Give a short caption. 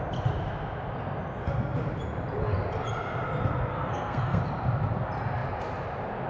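Echoing gym ambience during indoor volleyball play: scattered sharp thumps of balls being struck and bouncing, and short high squeaks of shoes on the court, over a steady murmur of voices.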